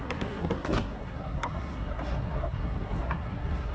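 A diesel truck engine idling steadily, with a quick run of sharp clicks and clanks in the first second and one more a little later, typical of fuel nozzles and tank caps being handled after topping off.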